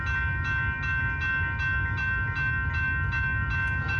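Railroad grade crossing warning bell ringing steadily at nearly three strikes a second, with a low rumble underneath: the crossing has activated for an approaching train.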